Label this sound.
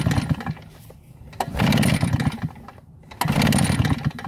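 leaf blower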